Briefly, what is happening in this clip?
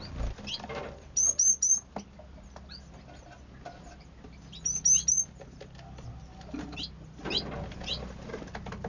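Small aviary birds, finches and canaries, chirping with short high calls while wings flutter as they fly about.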